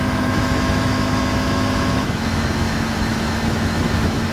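Triumph Tiger 900's three-cylinder engine running steadily at high highway speed under heavy wind rush. Its steady drone steps slightly lower in pitch a little under two and a half seconds in.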